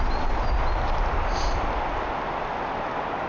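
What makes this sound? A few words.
tableware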